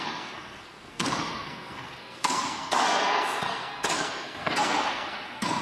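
Racquetball rally: about eight sharp hits of the ball off racquets and the court walls, coming every half second to second and a half, each with a long ringing echo in the enclosed court.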